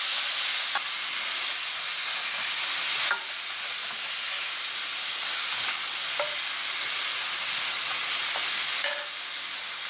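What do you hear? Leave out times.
Dried pollack and red chili-paste sauce sizzling steadily in a nonstick frying pan, with scattered light clicks and scrapes of a metal slotted spatula working the fish.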